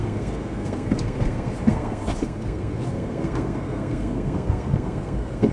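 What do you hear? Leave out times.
Land Rover Discovery 3 driving slowly over rough off-road ground, heard from inside the cabin: a steady low engine hum under tyre and road noise, with scattered knocks and rattles.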